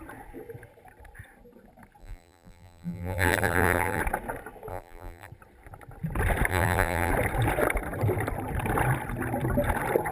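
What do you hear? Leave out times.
Scuba diver breathing through a regulator underwater.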